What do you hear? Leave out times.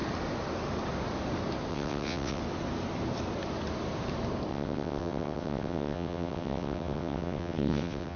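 Steady rushing of a fast-flowing river running over rocks.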